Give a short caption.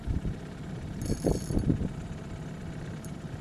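Boat engine running steadily at low revs for trolling.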